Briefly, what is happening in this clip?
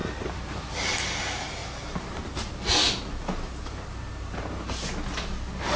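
Plastic center-console trim panel being handled and carried off.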